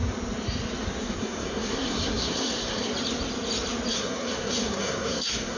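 Honey bees buzzing in a steady hum at the entrance of a busy hive. A run of light ticks comes in the second half, and one sharper click near the end.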